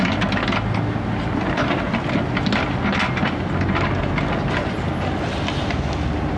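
Kubota mini excavator digging: its small diesel engine runs steadily under load while the steel bucket scrapes and knocks into dry, stony soil, giving irregular clanks and scrapes over the engine.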